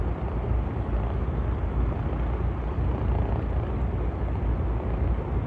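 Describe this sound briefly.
Twin-engine amphibian plane taxiing on the water, its engines giving a steady low drone.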